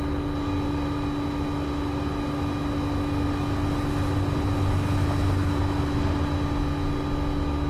the city, the country & me: march 17, 2009